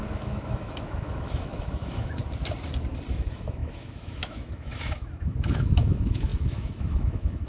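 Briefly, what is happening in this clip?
A truck engine running nearby.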